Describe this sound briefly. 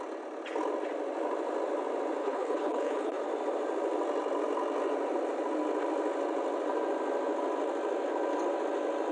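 JCB 3DX backhoe loader's diesel engine running steadily.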